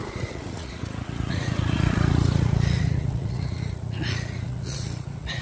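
A motor vehicle's engine hums and grows louder to a peak about two seconds in, then eases off, heard over the rush of riding along the road.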